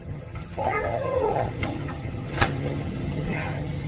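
A door latch clicks as the front door opens. About a second later comes a single high cry that rises and falls, lasting under a second. A second sharp click follows a second after that.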